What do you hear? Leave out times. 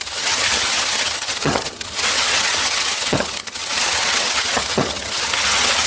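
A Blackboxx Berserker 10-shot, 25 mm crackling-palm fireworks battery firing.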